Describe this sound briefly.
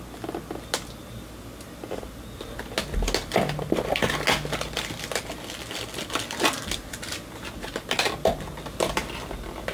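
Crinkling and tearing as the plastic wrap and cardboard of a sealed trading-card hobby box are torn open by hand: irregular crackles and snaps, busiest in the latter half.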